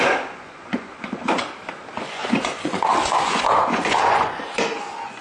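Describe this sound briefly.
Toy cube blocks knocking and clattering as a toddler pulls them out of a toy box and tips them onto the floor: a handful of separate knocks.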